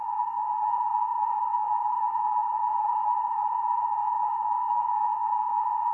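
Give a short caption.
Emergency Alert System tones.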